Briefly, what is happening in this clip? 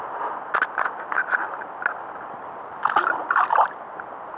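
Water splashing as a caught perch is let go by hand into the river.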